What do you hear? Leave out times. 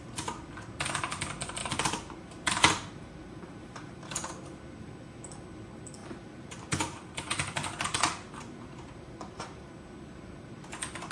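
Typing on a computer keyboard: short bursts of rapid keystrokes separated by pauses, with a few single, sharper key presses between them.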